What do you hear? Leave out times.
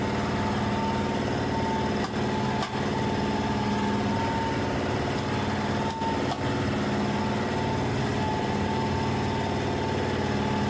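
A boat's engine running steadily at an even pitch, with a few scattered knocks of a knife on a wooden cutting board.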